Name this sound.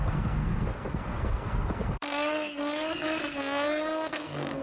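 drifting car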